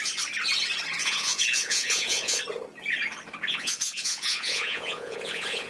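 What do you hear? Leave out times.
A flock of budgerigars chattering and squawking, many birds at once in a dense, unbroken warble of rapid high calls.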